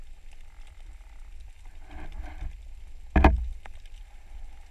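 Muffled underwater rumble of water moving around a handheld underwater camera, with a brief gurgling patch and one sharp knock about three and a half seconds in.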